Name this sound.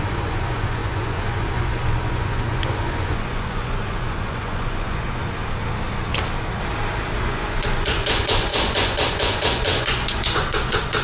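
metalworking tools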